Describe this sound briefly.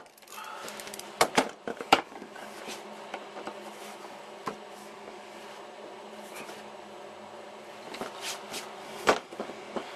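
Bradawl being pressed and twisted into a stack of wooden boards to start a pilot hole for a screw, giving clusters of sharp crackling clicks and short scrapes.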